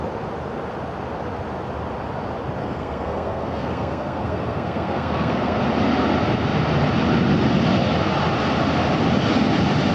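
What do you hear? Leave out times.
Boeing 737-800 jet engines (CFM56-7B) on landing: steady jet-engine noise that slowly grows louder.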